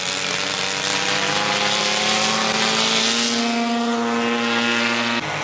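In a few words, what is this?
drone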